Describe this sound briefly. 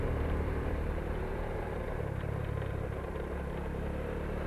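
Yamaha Jupiter underbone motorcycle's engine running while riding, its pitch rising and falling with the throttle.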